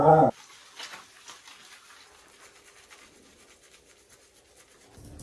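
A dog's howl trails off about half a second in. After it come faint soft rubbing and ticking sounds of hands lathering a small dog's wet, soapy fur, and a low steady hum comes in near the end.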